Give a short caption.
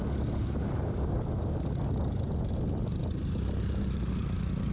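Motorcycle engine running evenly as the bike is ridden at a steady pace.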